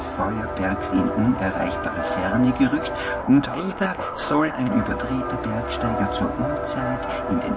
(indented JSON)
{
  "title": "Berlin, Schlossplatz - sound installation, church bells",
  "date": "2010-09-04 15:05:00",
  "description": "sound installation at schlossplatz, wedding bells of nearby Berliner Dom. area of former Palast der Republik, location of the planned city palace. now here is nice grass and wooden catwalks, lots of space and great sights",
  "latitude": "52.52",
  "longitude": "13.40",
  "altitude": "44",
  "timezone": "Europe/Berlin"
}